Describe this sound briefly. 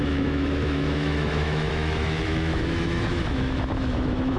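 Motorcycle engine running on the move.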